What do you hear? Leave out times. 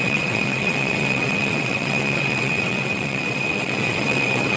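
Steady running noise of a large 18-megawatt Wärtsilä generator engine, heard close by in its engine room: an even mechanical din with a low hum and a constant high-pitched whine over it.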